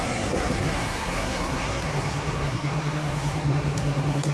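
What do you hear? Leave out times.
Claas Lexion 670 combine harvester running steadily while harvesting and unloading grain, a constant low machine hum.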